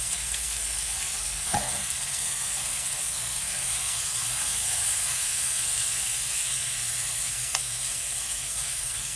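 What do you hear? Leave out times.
Cubed pork going into hot oil with sautéed onion and garlic in a wok.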